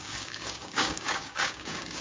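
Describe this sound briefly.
Gloved hands kneading minced lamb mixture in a glass bowl: irregular, faint crinkling of the thin plastic gloves with soft sounds of the mince being pressed and turned.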